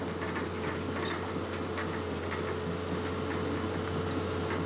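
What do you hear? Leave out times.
Engine of a piece of heavy equipment running steadily, with repeated sharp metal clanks and knocks.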